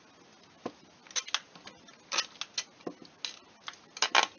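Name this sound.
cordless drill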